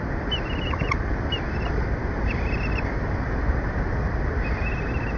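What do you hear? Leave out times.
Steady outdoor rumble and hiss on the nest cam's microphone, with faint short bird calls scattered throughout.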